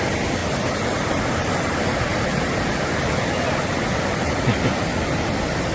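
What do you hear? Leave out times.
Steady rush of running water, like a fast mountain stream or waterfall, even and unbroken throughout.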